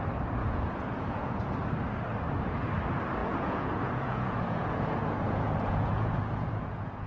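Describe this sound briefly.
Road traffic on a multi-lane boulevard.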